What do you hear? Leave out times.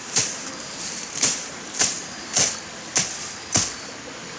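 Machete chopping through ferns and undergrowth at ground level.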